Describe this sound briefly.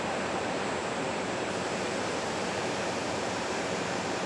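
Limited express diesel railcar standing with its engines idling, a loud, steady rushing noise that does not change.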